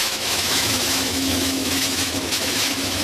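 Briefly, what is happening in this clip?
Clear plastic bag crinkling and rustling as ground meat is emptied out of it, over the steady hum of a running machine.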